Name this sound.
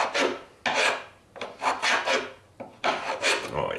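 bed float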